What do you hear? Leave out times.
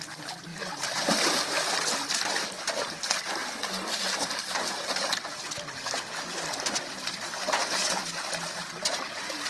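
A Rottweiler pawing at the water in a shallow metal tub, splashing and churning it over and over.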